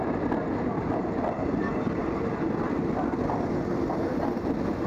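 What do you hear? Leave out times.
KRL Commuter Line electric train running past a station platform: a steady, loud noise of wheels and carriages on the rails.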